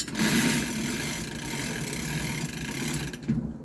Sound effects > Other mechanisms, engines, machines
CLOCKMech-Samsung Galaxy Smartphone, CU Grandfather Clock Winding Nicholas Judy TDC
A grandfather clock winding.